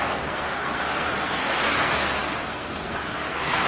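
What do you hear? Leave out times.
Sea surf washing close by.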